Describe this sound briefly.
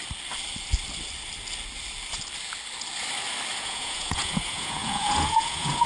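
Water sloshing and gurgling, muffled through a GoPro's waterproof housing while kiteboarding, with a few sharp knocks on the housing.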